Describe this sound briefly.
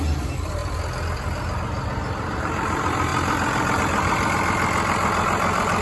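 2001 Cummins ISB 5.9 L inline-six turbo-diesel engine idling steadily.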